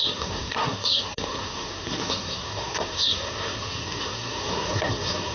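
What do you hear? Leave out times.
Steel cleaver chopping green bell pepper on a wooden cutting board: sharp single knocks of the blade hitting the board at irregular intervals, about seven in all. A bird chirps repeatedly with short high calls in between.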